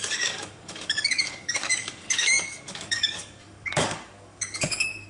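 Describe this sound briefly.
Capuchin monkey giving short, high, squeaky chirps that fall in pitch, mixed with sharp clicks and knocks.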